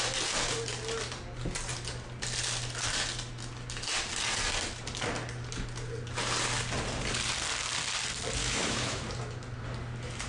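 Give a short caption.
Foil trading-card pack wrappers crinkling and tearing as they are opened by hand, in irregular bursts of crackling.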